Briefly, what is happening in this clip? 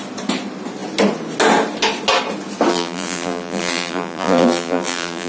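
A series of irregular sharp clicks and light clattering knocks.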